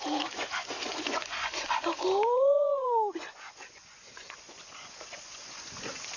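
Crackling and sizzling of food cooking on a hot stone slab over a wood fire, then, about two seconds in, a single loud whine that rises and falls in pitch over about a second, most like a dog whimpering.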